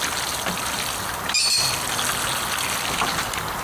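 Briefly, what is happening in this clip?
Water pouring softly and steadily.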